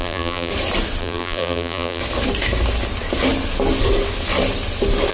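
Wooden spatula stirring and scraping a thick masala paste around a clay pot, the paste sizzling in hot oil, with short irregular scrapes.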